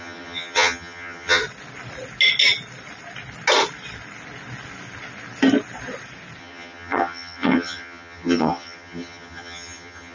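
Kitchen utensils knocking and clinking against a pan, about a dozen separate sharp knocks spread out with gaps between them. In the second half a wooden spatula is stirring shrimp in their sauce in the pan.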